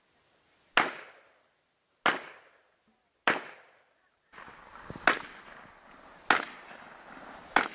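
Six shotgun shots fired at an even pace, a little over a second apart, each a sharp report with a short decay.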